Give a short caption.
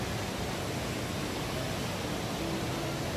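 Steady, even rush of the Rain Vortex, Jewel Changi Airport's indoor waterfall, a column of water falling from the roof opening into its basin below.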